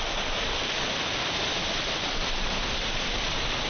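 Rushing white water of river rapids and falls: a steady, dense hiss of fast-flowing water around a coracle, swelling a little now and then.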